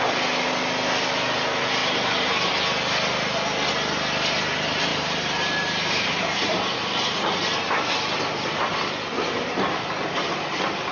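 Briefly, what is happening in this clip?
Steam-hauled passenger train pulling away behind Battle of Britain class locomotive 34081, its coaches rolling past with a steady rumble and wheels clicking over the rail joints.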